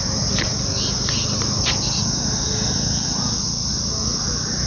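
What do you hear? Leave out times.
Field insects trilling in one continuous high-pitched drone.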